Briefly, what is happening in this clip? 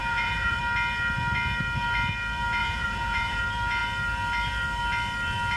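Level crossing warning bells ringing steadily in quick repeated strokes while a diesel freight locomotive approaches.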